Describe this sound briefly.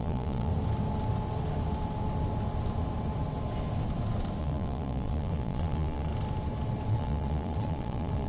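Engine and road noise of a long-distance coach, heard from inside the cabin while it drives, steady throughout.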